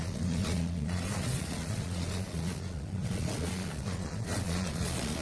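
Plastic stretch wrap crinkling and rustling as it is pulled and peeled off a new car tyre.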